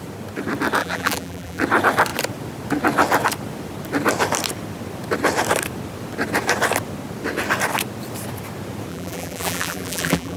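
Pen scribbling on lined notebook paper, in short scratchy strokes about once a second.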